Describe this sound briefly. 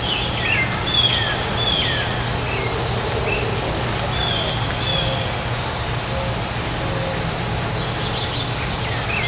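Wild songbirds singing outdoors in several bursts of quick, down-slurred whistled notes.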